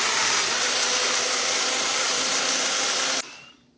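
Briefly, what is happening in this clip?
Portable personal blender running on chunks of watermelon, ginger and pineapple. After a few clicks and knocks.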